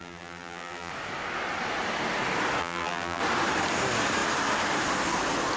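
A road vehicle passing by: a smooth rushing noise that builds over the first few seconds, peaks, and begins to fade near the end.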